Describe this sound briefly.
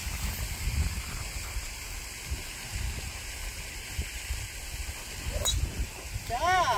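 Low, steady rumble of wind on the microphone with a faint hiss.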